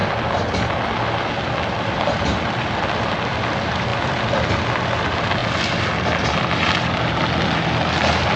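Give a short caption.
Vehicle rolling slowly across a gravel lot: steady crunch and crackle of tyres on gravel over a low hum of road and engine noise.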